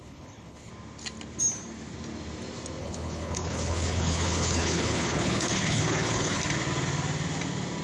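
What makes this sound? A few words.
vehicle engine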